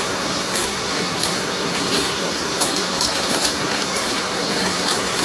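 Steady outdoor rushing noise with scattered short, high-pitched chips, several in quick succession near the end.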